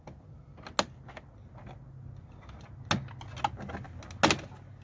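Plastic clicks and snaps as a screwdriver pries the power-window switch panel out of a truck's door armrest: four or five sharp clicks, the loudest about four and a half seconds in. A steady low hum runs underneath.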